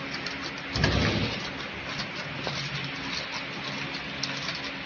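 Shrink sleeve labeling machine humming steadily, with scattered light clicks as its mould head is turned by hand and a brief low rumble about a second in.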